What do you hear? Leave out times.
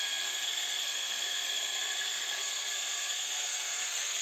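A few light handling clicks.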